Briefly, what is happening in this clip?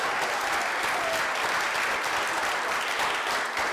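A roomful of guests applauding: a steady round of clapping from many hands.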